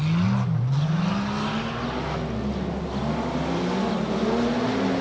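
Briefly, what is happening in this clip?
Off-road Tuff Truck's engine revving up and down several times in quick succession.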